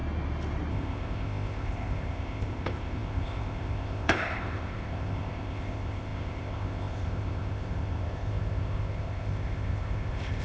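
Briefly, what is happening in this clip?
A steady low rumble.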